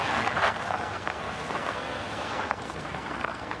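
Audi saloon car driving off, its engine and tyre noise fading gradually over a few seconds.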